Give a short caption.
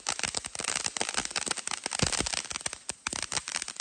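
Blooming flower firework fountain mounted on a remote-control toy boat, burning and spraying sparks with rapid, continuous crackling over a hiss.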